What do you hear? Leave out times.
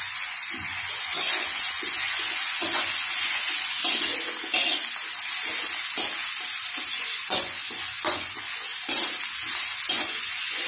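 Pumpkin cubes, onion and lemongrass sizzling in hot oil in a wok, with a steady high hiss, while a metal spatula stirring them scrapes and clicks against the pan at irregular intervals.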